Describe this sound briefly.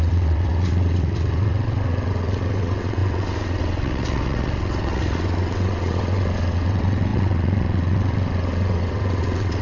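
Walk-behind petrol rotary lawn mower running steadily while it cuts grass, its engine hum holding an even level as the mower is pushed back and forth close by.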